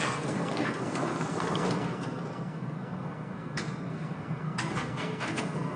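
Tatra T4D tram standing with a steady low hum, its folding passenger doors closing with a few sharp clunks about three and a half and four and a half seconds in.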